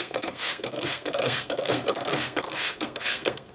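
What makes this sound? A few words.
spray bottle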